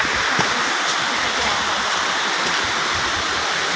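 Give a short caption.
Steady rush of running water from a waterfall cascade.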